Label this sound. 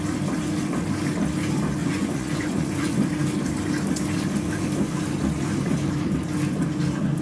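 washing machine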